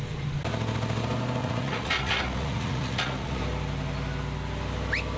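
Chevrolet C/K pickup's engine revving briefly, then running at a steady idle, with a few sharp clicks partway through and a short rising chirp near the end.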